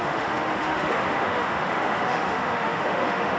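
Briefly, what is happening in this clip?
Steady outdoor background din: a continuous even noise with a faint hum and no distinct events.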